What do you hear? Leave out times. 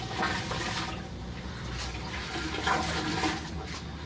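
Water gushing and splashing from a Jecod DCS-4000 DC water pump's outlet jet.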